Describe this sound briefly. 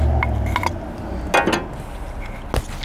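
Small clicks and scrapes of hands working a fuel filter housing and its fittings.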